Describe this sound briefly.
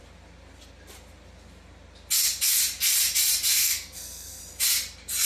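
Compressed-air blow gun blowing out a carburetor part: about five short blasts in quick succession.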